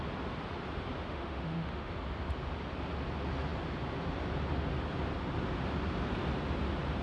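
Steady outdoor rushing noise with no distinct events, with a faint tick about two and a half seconds in.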